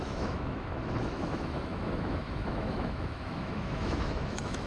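Mountain-bike riding noise picked up by an action camera: steady wind buffeting the microphone over the rumble of tyres on a rough trail, with one sharp click near the end.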